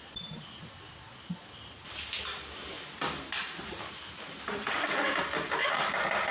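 A rabbit eating soft soursop flesh from a plastic bowl: short wet chewing and nibbling clicks. They start about one and a half seconds in, with two sharper clicks, and come in a quick dense run near the end.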